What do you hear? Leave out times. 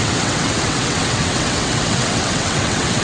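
Waterfall running: a loud, steady rush of falling water.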